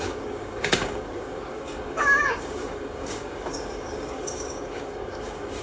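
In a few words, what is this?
cat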